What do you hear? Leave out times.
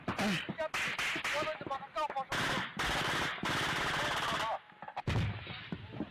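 Bursts of automatic gunfire, very loud and distorted.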